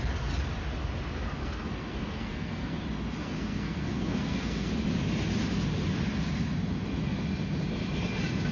Recorded with a pair of DPA 4060s and a Marantz PMD661